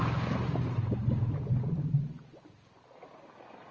ancient sewer pipes - valetta, malta - ancient sewer pipes
i recorded from inside a hole along the side of huge pipe, reportedly ancient sewer pipes...
this was during my usual walk from where i was living a few streets away in valetta...
nov. 2002
Valletta, Malta